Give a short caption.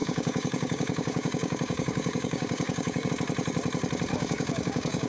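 Small single-cylinder stationary engine of a pump set running steadily with a fast, even beat, driving a water pump that is draining a pond through a long suction hose.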